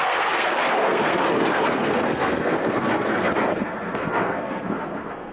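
High-power rocket motor firing: a sudden loud, crackling roar that holds for about four seconds, then fades gradually.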